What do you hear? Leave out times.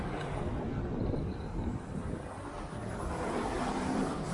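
Wind and road rumble on a bicycle-mounted action camera while riding.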